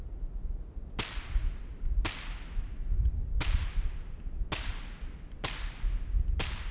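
Six suppressed shots from an FN Five-seveN pistol fitted with a Dead Air Mask suppressor, firing supersonic 5.7x28mm American Eagle rounds about one a second. Each is a sharp crack with a short fading echo, over a low rumble.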